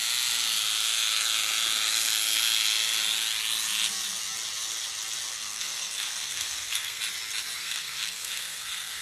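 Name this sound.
microneedling pen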